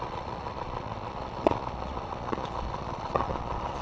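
Tennis balls being struck by rackets and bouncing on a hard court during a rally: three sharp pops in the second half, the first the loudest. A steady background rumble runs underneath.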